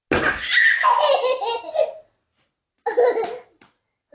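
Laughter in two bursts: a long laugh breaks out suddenly just after the start and lasts nearly two seconds, then a shorter laugh comes about three seconds in.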